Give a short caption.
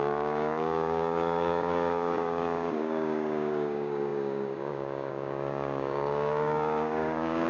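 Motorcycle engine heard onboard at speed, its pitch rising and falling as the rider accelerates and backs off through the corners, with a few quick dips in revs. A rush of wind noise runs under it.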